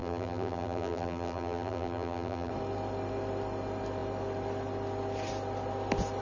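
Steady hum of a running Videojet continuous inkjet printer, holding several tones, with a single sharp click about six seconds in.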